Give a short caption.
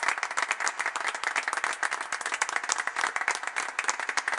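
A crowd applauding, many hands clapping steadily.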